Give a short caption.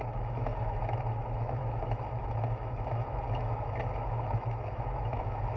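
Steady wind and road noise from a bicycle in motion, picked up by a handlebar-mounted GoPro: a heavy low rumble with scattered small clicks and rattles from the bike.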